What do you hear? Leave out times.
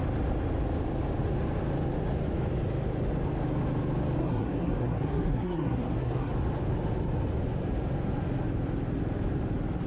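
Royal Enfield Meteor 350's 349cc single-cylinder engine and exhaust running steadily as the motorcycle cruises, heard from the rider's seat.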